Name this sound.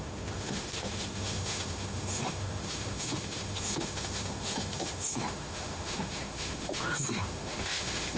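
animal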